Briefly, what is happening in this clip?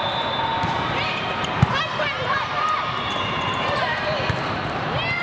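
Volleyball play in a large echoing hall: balls being struck and bouncing, sneakers squeaking on the court surface in short high chirps, and a steady din of players' and spectators' voices.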